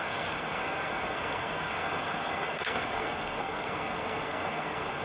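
Low steady hiss with a single sharp click about three seconds in, a netbook touchpad button being pressed.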